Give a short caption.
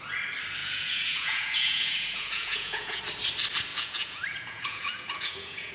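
Budgerigar chicks and hen in the nest box.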